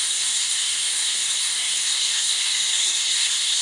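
Pneumatic vacuum brake bleeder hissing steadily as compressed air runs through it, drawing old brake fluid out of a motorcycle's rear brake caliper through the opened bleeder screw.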